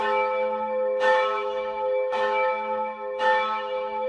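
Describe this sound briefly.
Large bronze church bell ringing.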